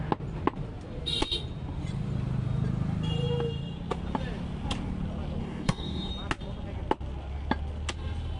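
Butcher's cleaver chopping through a goat (mutton) leg: about a dozen sharp chops at an uneven pace, over background voices and a low hum.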